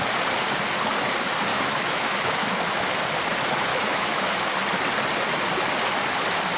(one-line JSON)
{"title": "West Dart River, Wistman's Wood", "date": "2012-09-21 14:43:00", "description": "Recorded in 2012, this is the sound of water flowing along the West Dart River, just west of Wistman's Wood in Devon. Mostly the sound of water but also insects. Recorded on a Zoom H2n", "latitude": "50.58", "longitude": "-3.96", "altitude": "379", "timezone": "Europe/London"}